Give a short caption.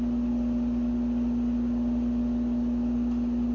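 A steady, unchanging hum with one strong low tone and fainter higher tones above it, over a low rumble.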